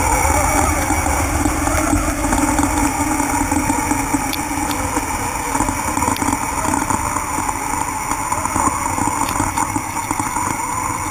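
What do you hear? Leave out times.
Action camera in its waterproof housing: clicks and knocks as it is handled at the boat rail.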